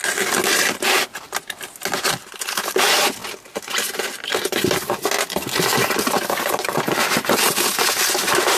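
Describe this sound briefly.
Cardboard shipping box being opened: packing tape torn, flaps pulled back, and plastic wrapping crinkling and rustling as the contents are pulled out.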